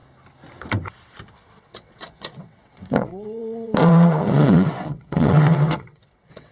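A large boxy battery's case knocking, squeaking and scraping against the walls of a tight compartment in a boat's hull as it is forced down into it. A few sharp knocks come first, then a short squeak, then two loud grinding scrapes as it jams.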